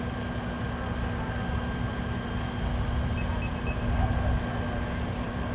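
Engine running steadily, a low rumble with a constant hum. Three short, faint beeps come about three seconds in.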